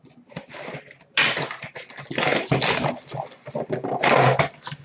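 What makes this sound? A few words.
cardboard packaging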